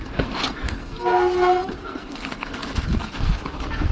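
Mountain bike riding down a rough, rocky trail: tyre rumble with rapid clatter and knocks from the bike. A brief steady honking tone about a second in, lasting under a second.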